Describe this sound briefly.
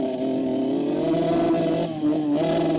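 Kids' minicross motorcycle engine being ridden hard, its pitch rising and falling as the throttle is opened and shut, with a few sudden drops.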